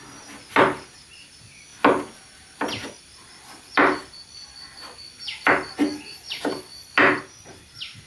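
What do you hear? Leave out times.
Kitchen knife chopping raw papaya on a wooden cutting board.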